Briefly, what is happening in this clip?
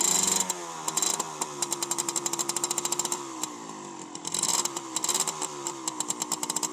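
Honda H100S CDI motorcycle's small single-cylinder engine idling with a steady pulse.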